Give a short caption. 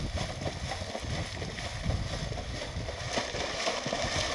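Swimmer's legs kicking and splashing in seawater.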